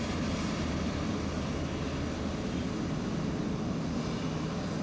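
Boeing 777-300ER's GE90 jet engines running on the runway: a steady, even rumble and hiss.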